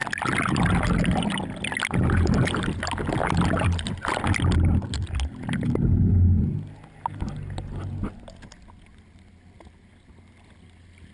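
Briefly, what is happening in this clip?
Seawater churning and sloshing around a partly submerged camera, with knocks and splashes against it.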